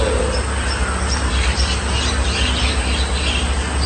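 Outdoor ambience of birds and insects: scattered faint chirps over a steady low rumble.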